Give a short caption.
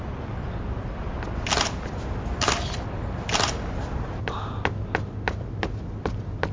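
DSLR camera shutter firing in four short bursts of rapid frames.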